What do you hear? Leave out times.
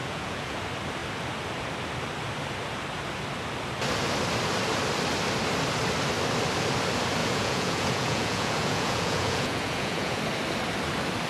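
Rushing mountain creek, white water tumbling over rocks.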